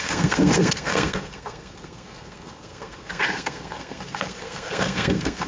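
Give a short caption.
A four-toed hedgehog rummages through wood-shavings bedding and pushes a cardboard toilet-paper tube about, making irregular rustling and scraping with sharp knocks and taps. The noise comes in uneven bursts with short pauses between them.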